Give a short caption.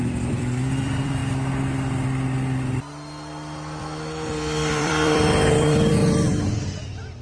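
Snowmobile engine running steadily at cruising speed, heard from the rider's seat.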